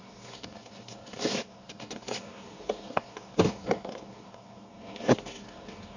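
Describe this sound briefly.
Handling noise: a few scattered knocks and scuffs.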